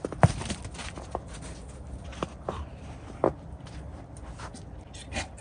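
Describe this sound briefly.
Irregular sharp crunches of snow, with a golden retriever panting between them.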